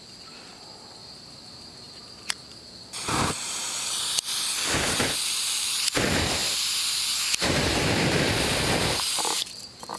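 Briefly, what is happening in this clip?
Loud bursts of rushing hiss.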